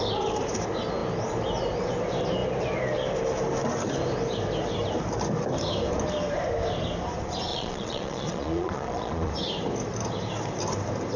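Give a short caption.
Young white doves shuffling and flapping their wings in a cage.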